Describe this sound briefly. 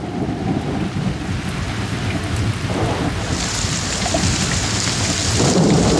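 Thunderstorm: steady rain with rolling thunder.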